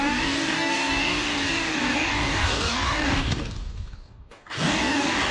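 Brushless motors and propellers of a GEPRC FPV drone whining steadily in flight, the pitch wavering with the throttle. A little past halfway the whine drops away sharply for about a second, then comes back with a few short clicks and knocks.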